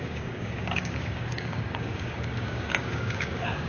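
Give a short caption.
Dogs eating dry kibble off a plastic tray: crunching with irregular sharp clicks.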